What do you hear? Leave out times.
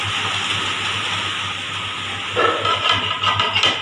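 Steady background hiss, with a few light clicks and knocks of dishes and utensils being handled on a table.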